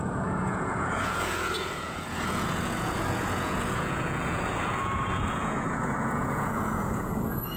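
Street traffic noise: cars moving along a city street in a steady wash of sound, swelling louder briefly about a second in as a vehicle passes.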